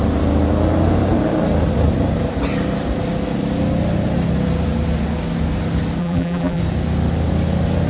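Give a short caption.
Ferrari 599 GTB Fiorano's V12 engine running at low speed as the car creeps forward.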